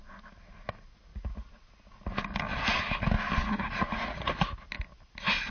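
Footsteps crunching in snow: a few separate steps, then a dense stretch of quicker crunching and scuffing from about two seconds in until about five, and one more burst near the end.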